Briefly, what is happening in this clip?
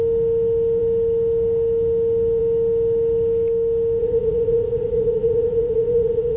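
Steady single-pitch test tone from a valve radio's speaker as the set reproduces a modulated signal generator at 455 kHz, while its IF transformer slugs are tuned for peak output.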